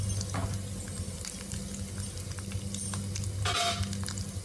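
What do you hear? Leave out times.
Peppercorns, urad dal and chana dal frying in oil in a metal kadai.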